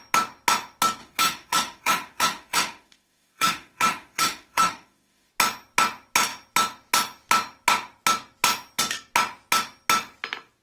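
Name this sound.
hammer on anvil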